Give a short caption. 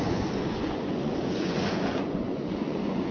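Ocean surf breaking and washing up the sand close to the microphone, a steady loud rush of water, with wind buffeting the microphone.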